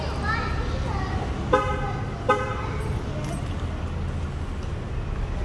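A car horn gives two short chirps about three-quarters of a second apart, over a low steady hum in the parking garage.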